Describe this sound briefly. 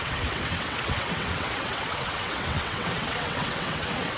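Steady rush of water splashing into the seal pool.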